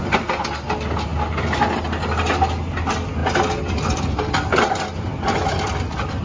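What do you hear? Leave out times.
Excavator with a hydraulic breaker attachment working on broken concrete road pavement: irregular clanks and knocks throughout.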